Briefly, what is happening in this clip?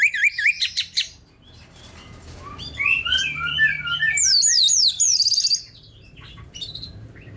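Orange-headed thrush (anis merah) singing.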